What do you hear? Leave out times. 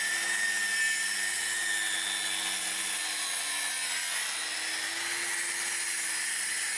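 Corded Makita 5-1/2-inch trim saw running and cutting slowly along a curved line through deck boards. Its motor pitch dips and recovers several times as the blade loads up in the cut.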